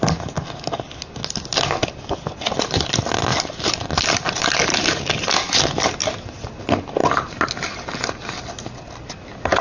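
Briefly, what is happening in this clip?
Printed wrapper being torn and peeled off a plastic surprise egg. It crinkles and crackles in irregular bursts.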